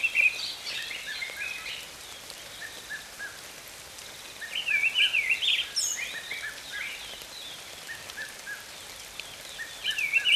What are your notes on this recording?
Early morning. Light rain. various birds. EM172's on a Jecklin Disc to H2n.